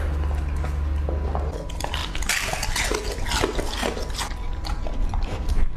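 Labrador retriever chewing and crunching food, with its teeth and muzzle clicking against a ceramic plate. The crunching starts about two seconds in as a dense run of sharp clicks and crackles, loudest just after it begins.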